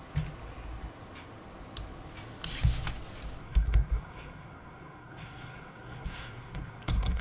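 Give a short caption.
Computer keyboard being typed on and clicked in short irregular clusters with pauses between.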